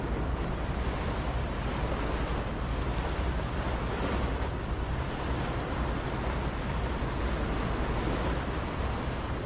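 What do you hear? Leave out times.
A moving ferry's steady low engine drone under water rushing past the hull. Wind buffets the microphone throughout.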